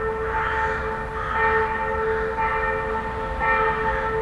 Rue Francq, Arlon, België - Saint-Martin Church Bells
Crows and church bells of the église Saint Martin, as heard from the side of a little park. Bus and car passing by.